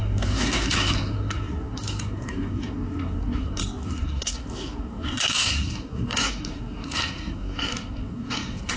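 Tortilla chip bitten with one sharp crunch about five and a half seconds in, followed by smaller crunches as it is chewed.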